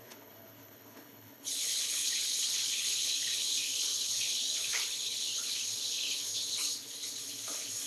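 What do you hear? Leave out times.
Green vegetables stir-frying in a wok on a gas burner.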